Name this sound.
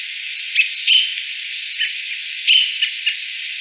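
American robin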